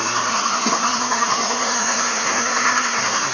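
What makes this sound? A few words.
model train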